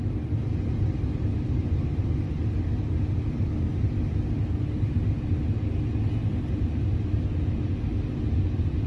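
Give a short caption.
Steady cockpit background noise of an Airbus A320neo with its systems powered: a constant low rumble and hum from the air conditioning and equipment-cooling fans.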